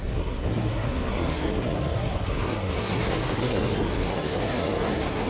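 Strong wind buffeting the microphone over surf breaking on a rocky shore, with a wave crashing and washing over the rocks about three seconds in.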